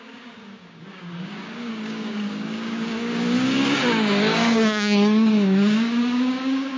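Small hatchback rally car approaching and passing at speed on a special stage. The engine grows louder from about a second in and is loudest around four to six seconds in, its pitch dipping and rising as it goes by, then fades away.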